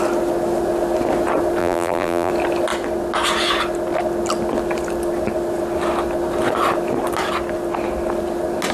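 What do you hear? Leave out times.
Close-miked eating of breaded fish sticks and green peas: biting and chewing, with many short sharp crunches and clicks at irregular intervals, over a steady low hum.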